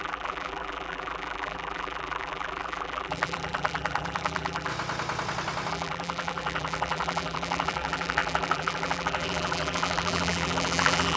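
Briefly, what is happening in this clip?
A tractor engine running steadily.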